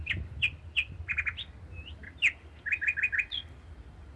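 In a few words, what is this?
bird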